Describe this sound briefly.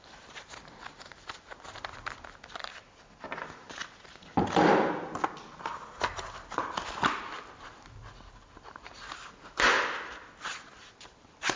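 Plastic clicks and knocks of a fischer FIS V 360 Plus mortar cartridge being handled and fitted into a FIS DMS manual dispenser gun.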